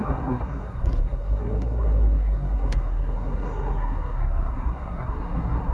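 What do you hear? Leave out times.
Car engine and cabin noise heard from inside the car.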